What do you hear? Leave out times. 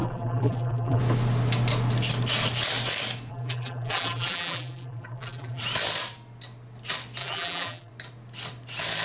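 Milwaukee 3/8-inch cordless impact wrench spinning the wheel's lug nuts on, in several short bursts with pauses between, over a steady low hum.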